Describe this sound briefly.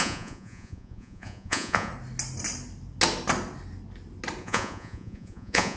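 Chrome bath-shower mixer being fitted by hand onto its wall connectors.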